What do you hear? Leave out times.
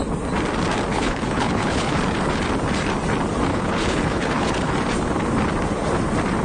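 Loud wind buffeting the microphone at the open door of a moving passenger train, over the train's steady running rumble.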